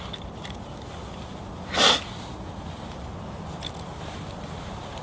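One short, bright scrape of a knife's square spine along a ferrocerium rod, throwing sparks into feather-stick tinder, about two seconds in.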